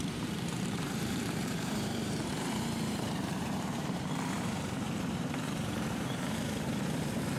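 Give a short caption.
A field of racing go-karts' small engines running together, an even, steady buzzing drone with no single engine standing out.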